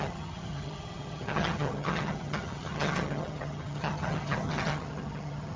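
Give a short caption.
JCB tracked excavator's diesel engine running.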